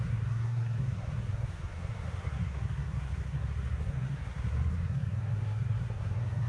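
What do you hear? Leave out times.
An off-road vehicle's engine running steadily over the rush of river water, its pitch rising and falling a little.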